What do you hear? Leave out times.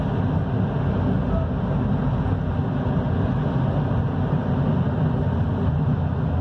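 Steady running noise of a passenger train heard from inside the carriage: wheels rolling on the rails with a continuous low rumble.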